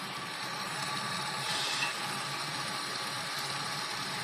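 Metal lathe running while a boring bar takes a roughing cut inside a 4140 steel gear, cutting away its worn internal splines. It is a steady machine sound with a thin, constant whine and a short scrape of cutting noise about two seconds in.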